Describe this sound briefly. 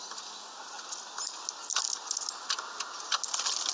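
A starling bathing in a shallow plastic tray of water: bouts of splashing and fluttering wings, with droplets pattering.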